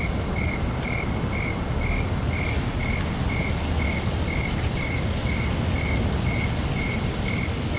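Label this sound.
cricket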